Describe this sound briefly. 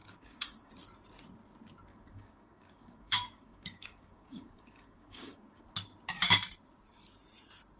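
Sparse clicks, crunches and light clinks of someone eating dried fish with bare hands from a ceramic plate: fingers picking and tapping on the plate between bites and chewing.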